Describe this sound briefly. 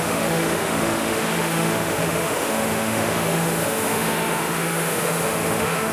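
Large radio-controlled Vario CH-47 Chinook scale model helicopter flying low, its tandem rotors and drive giving a steady, even hum.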